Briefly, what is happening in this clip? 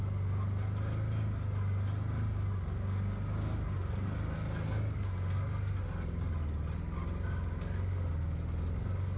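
Side-by-side UTV engine running steadily while driving a rough bush trail, a low drone whose pitch rises and falls a little with the throttle, with scattered light clicks and rattles from the machine over the ground.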